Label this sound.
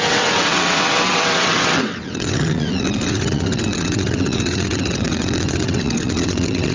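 truck engine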